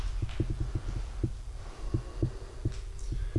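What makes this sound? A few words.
footsteps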